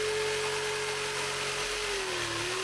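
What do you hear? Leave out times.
Corded jigsaw running and cutting through a luxury vinyl floor plank.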